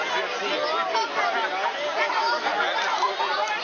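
A crowd of people chattering, many voices overlapping with no single voice clear.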